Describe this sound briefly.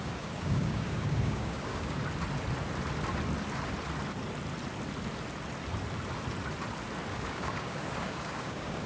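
Steady rain-like hiss with low rumbles like distant thunder.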